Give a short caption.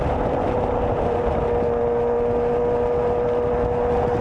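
Kawasaki Z800's inline-four engine pulling away and accelerating through the gears.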